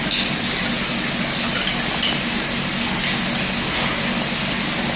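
Metal forks and spoons clinking against a glass serving bowl of noodles: one sharp clink just after the start, then a few fainter taps, over a faint steady hum.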